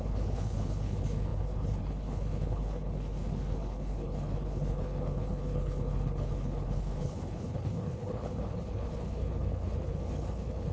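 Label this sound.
truck engine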